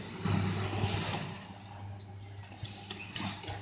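Triangle sachet packing machine running: a steady low hum with a thin high whine, and its pneumatic jaw units working through a sealing and cutting stroke twice, about two seconds apart, with clicks and noise.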